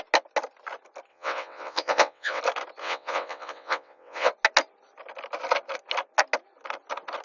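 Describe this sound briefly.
Irregular clinks, clatters and knocks of heavy aluminium-armoured cable and loose metal being handled and moved about, some knocks sharp and loud, with no machine running.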